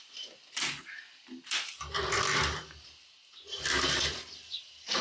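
Sliding window being unlatched and slid open: a few sharp clicks from the latch and frame, and two rolling rumbles, about two and four seconds in, as the sash runs along its track.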